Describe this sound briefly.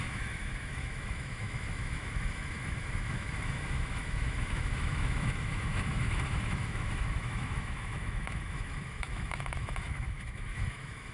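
Honda CBR250R's single-cylinder engine running at road speed, largely buried under wind rushing over the camera microphone.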